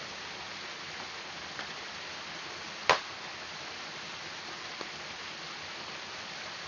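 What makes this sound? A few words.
stream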